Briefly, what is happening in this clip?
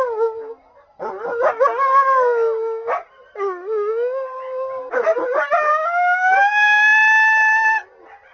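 Coyote howling and yipping.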